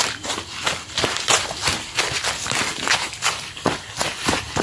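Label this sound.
footsteps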